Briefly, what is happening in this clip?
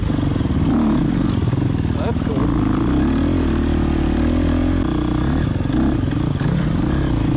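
Enduro dirt bike engine running loud and continuously, its pitch rising and falling repeatedly as the throttle is worked.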